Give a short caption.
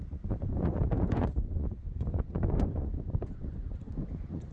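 Wind buffeting a phone's microphone: a loud, gusty rumble with irregular thumps.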